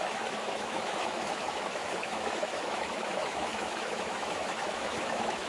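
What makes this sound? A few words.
stream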